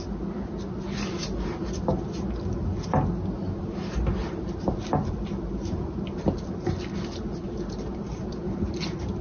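A few scattered light clicks and taps over a faint steady hum, the sharpest about two and a half seconds in.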